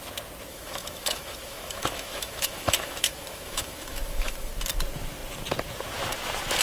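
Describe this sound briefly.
Scattered light clicks and rustles of a person handling small gear and clothing.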